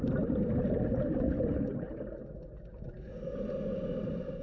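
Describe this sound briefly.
Scuba diver breathing through a regulator underwater.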